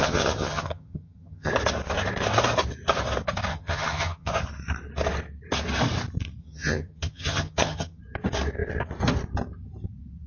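Cardboard egg trays scraping and rustling against the ceiling in irregular bursts as they are pressed and slid into place.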